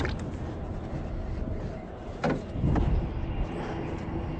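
Knocks on a small metal fishing boat: a light click at the start, then a sharp knock about two and a half seconds in and a heavier thump half a second later. Under them runs a steady low rumble of wind and water.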